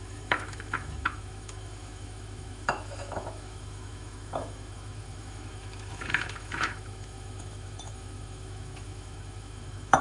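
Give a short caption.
Scattered light clinks and knocks of kitchen dishes and utensils as vegetables are put into a mixing bowl.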